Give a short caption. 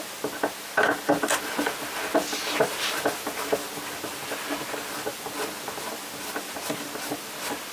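Irregular clicks, taps and light rattles of small screws, a screwdriver and the plastic housing of a robot vacuum being handled on a work table.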